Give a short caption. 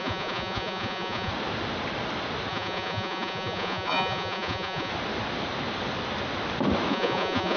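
Wood fire crackling in a fire pit, sharp snaps and pops scattered through over a steady background hiss.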